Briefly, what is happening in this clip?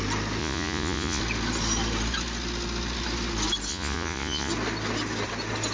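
Heavy diesel engine of a Komatsu bulldozer running steadily under load while pushing rubble.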